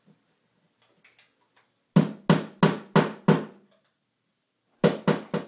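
Hammer blows on the wall, tapping in wall anchors for a mounting bracket: five quick strikes about two seconds in, then three more near the end, each with a short ring.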